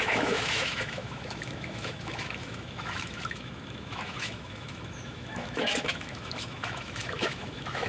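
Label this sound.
water splash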